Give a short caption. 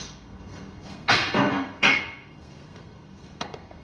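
Steel gearbox parts from a Mercedes Actros truck transmission knocking and clinking together as they are handled, a run of irregular sharp metallic knocks.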